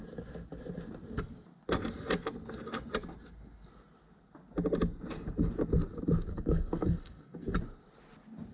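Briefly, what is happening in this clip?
Hand-held Phillips screwdriver turning small screws into a pine picture frame to tighten metal offset clips over the backing. It comes as irregular runs of small clicks, scrapes and knocks as the clips are rotated and the frame is handled on the workbench.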